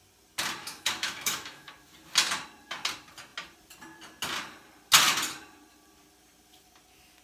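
Metal oven rack sliding and an aluminum baking pan set onto it: a string of sharp clattering knocks over about five seconds, the loudest about five seconds in.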